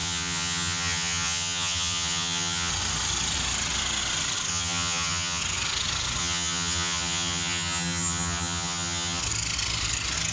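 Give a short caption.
The twin turboprop engines of a de Havilland Canada DHC-5 Buffalo running steadily as it taxis close by, with a high turbine whine over a low hum.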